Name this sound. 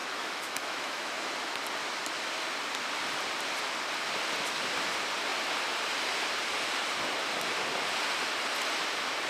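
ambient noise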